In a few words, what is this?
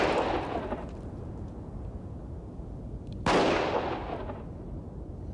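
revolver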